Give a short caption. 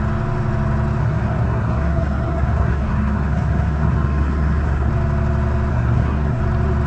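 Diesel tractor engine running steadily, heard close up.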